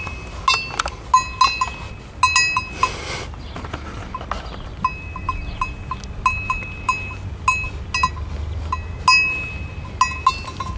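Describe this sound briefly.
Bells on sheep's collars clanking irregularly as the sheep move and graze, each strike ringing briefly, with quick runs of strikes at times.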